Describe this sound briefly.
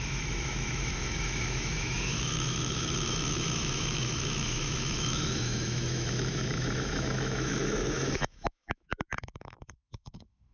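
An RC drift car's brushless electric motor running, its high whine rising in pitch in steps over a steady low rumble.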